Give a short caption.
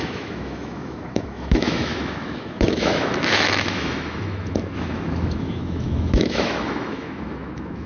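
Aerial fireworks shells bursting overhead.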